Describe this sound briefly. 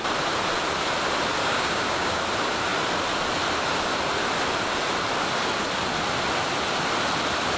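Steady rushing of a mountain river's flowing water.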